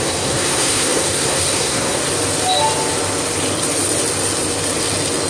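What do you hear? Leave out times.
Besan batter frying in oil on a hot tawa, with a steady sizzle as it is spread with a ladle.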